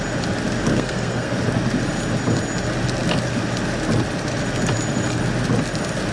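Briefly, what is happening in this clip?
Truck engines running steadily, a low hum, with rain falling and scattered faint ticks of drops.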